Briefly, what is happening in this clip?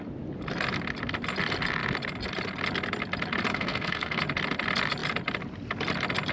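Rough rushing noise of wind and water on a sailboat under way, with a rapid crackly texture.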